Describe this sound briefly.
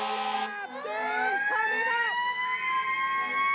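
Fire truck siren wailing.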